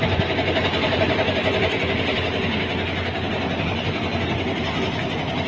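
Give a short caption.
Engine of a concrete mixer and bucket hoist running steadily.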